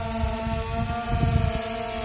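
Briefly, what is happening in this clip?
DJI Phantom 4 quadcopter in flight, its propellers giving a steady multi-tone hum that slowly gets louder.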